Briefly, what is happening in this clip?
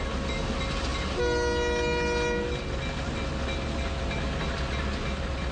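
Skunk Train's horn sounding the grade-crossing signal: two long blasts, a short one and a final long one, over the steady low rumble of the train rolling on the rails.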